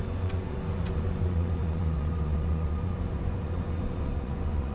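Steady hum of a Cessna Citation CJ3+ jet's Williams FJ44 turbofan idling after start, heard inside the cockpit, with a few constant tones over the low drone. Only one engine is running; the second is still to be started with a cross-generator start.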